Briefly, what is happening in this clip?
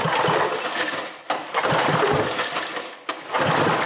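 A 5 hp Briggs & Stratton flathead engine is cranked over again and again with its recoil starter rope, about seven pulls in a row. It does not fire, because the spark plug has been replaced by a compression gauge. The pulls build the gauge up to about 50 psi, a reading the owner puts down to the engine's automatic compression release.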